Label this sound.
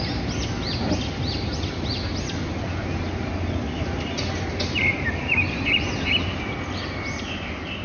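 street ambience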